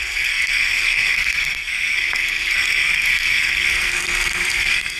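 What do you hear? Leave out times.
Sport motorcycle riding on a wet road in the rain: a steady rush of wind and tyre spray, with the engine's note faint underneath and drifting slightly in pitch.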